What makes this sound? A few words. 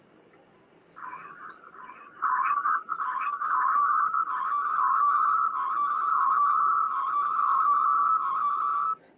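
whistle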